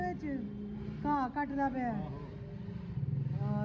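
A steady low motor drone running under a person's talk, growing stronger about three seconds in.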